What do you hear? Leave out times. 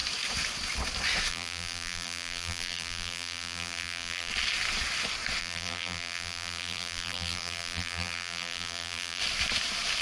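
Mountain bike riding down a dirt singletrack: a steady hiss of tyres on dirt, with frequent short rattles and knocks as the bike goes over bumps.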